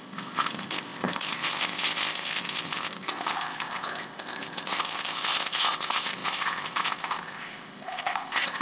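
Thin clear plastic bag crinkling as a small remote control is handled in and out of it, in dense crackling bursts with a short pause about eight seconds in.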